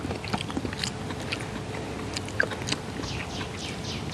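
Close-up chewing of soft tapioca dumplings, with small wet mouth clicks and smacks. From about three seconds in, a bird chirps rapidly nearby, about four short falling notes a second.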